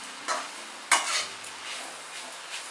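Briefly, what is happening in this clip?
Saag greens sizzling as they are tipped into hot ghee in a kadai.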